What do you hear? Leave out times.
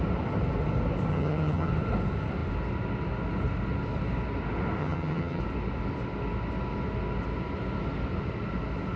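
Kintetsu 22000 series electric train running at a steady speed, heard from inside the passenger car.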